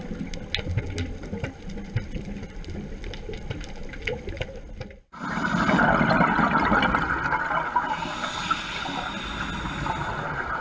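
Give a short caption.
Underwater recording of scuba regulator breathing.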